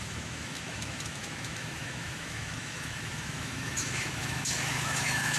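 A steady low motor hum, like a nearby engine idling, with dry twigs and leaves crackling sharply from about two-thirds of the way in.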